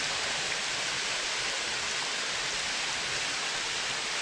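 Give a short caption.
Shallow stream water running over flat rock ledges: a steady, faint rush.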